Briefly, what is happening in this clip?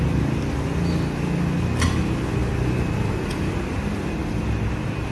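Steady low background rumble, with a few light clicks and taps as rice and fish are eaten by hand from a plate.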